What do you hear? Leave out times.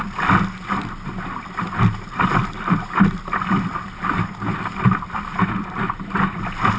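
Water splashing and slapping against the hull of an Optimist dinghy under sail, in quick irregular knocks over a steady rush, with wind buffeting the microphone.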